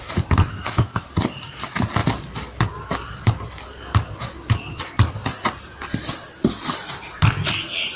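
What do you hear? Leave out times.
Soccer ball being juggled.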